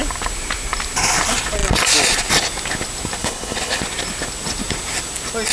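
A horse shifting its hooves on a dirt yard, with small scuffs throughout and one sharp knock about one and a half seconds in, the loudest sound.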